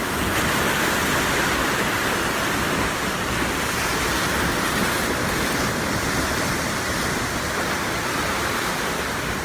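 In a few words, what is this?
ocean surf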